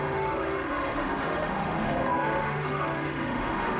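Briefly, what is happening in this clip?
Change ringing on a heavy ring of twelve church bells (tenor 28-2-16 cwt, in C sharp), struck one after another in a continuous, even rhythm with their tones overlapping.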